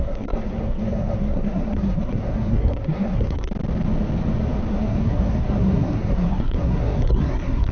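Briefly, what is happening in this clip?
Embraer E-190's twin GE CF34 turbofan engines heard inside the cabin over the wing: a steady low rumble with a whine.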